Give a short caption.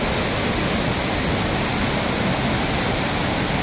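Waterfall in flood after a day of heavy rain, with brown floodwater pouring over a rock ledge and churning below. It makes a loud, steady rush of water that does not change.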